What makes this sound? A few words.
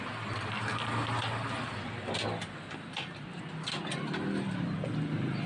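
motorcycle engine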